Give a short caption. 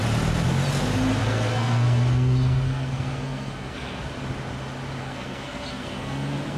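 City street traffic: steady road noise.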